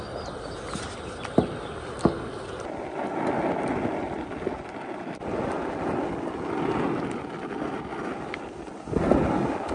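Wooden paddle stirring and mashing thick banku dough in an aluminium pot: soft squelching and scraping that comes in swells, with two light knocks about one and a half seconds in.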